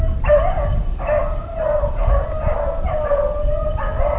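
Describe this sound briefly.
Beagles baying on a rabbit's scent trail, long drawn-out howling notes coming almost without pause.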